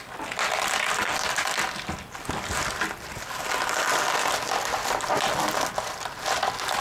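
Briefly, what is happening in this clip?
Plastic vacuum-bagging film crinkling and crackling as it is pulled and peeled off freshly cured carbon fiber paddle blades, in several bouts with short pauses between them.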